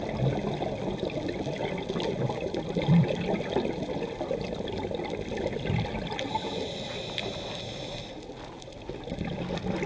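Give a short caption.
Scuba diving sound heard underwater through a camera's waterproof housing.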